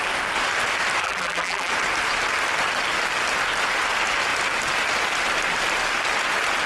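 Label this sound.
applause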